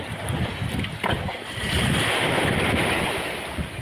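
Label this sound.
fish thud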